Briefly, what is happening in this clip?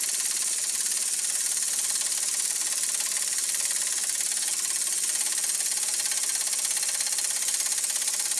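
Impact wrench hammering continuously on a rusted, seized leaf-spring U-bolt nut under a Jeep Wrangler YJ's rear axle, fighting the nut down its thread.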